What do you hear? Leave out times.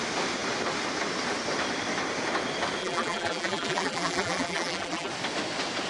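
R62A subway train running out of an elevated station.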